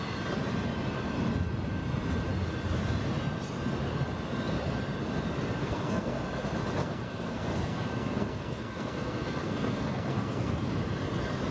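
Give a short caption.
Florida East Coast Railway intermodal freight train's cars rolling past a grade crossing: a steady, loud noise of steel wheels on rail.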